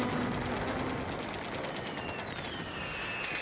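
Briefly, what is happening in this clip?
Wartime battle sound: explosions and gunfire.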